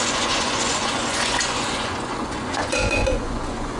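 Metal tin cans knocking and clinking against each other and the countertop as they are handled and set down, with a cluster of sharp ringing clinks about three seconds in. Under it, a soft sizzle from the pot of tomatoes that fades in the first half.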